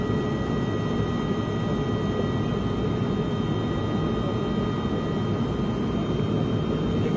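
Steady engine and airflow drone inside an airliner's cabin on its approach to landing, with a few steady high tones running over the noise.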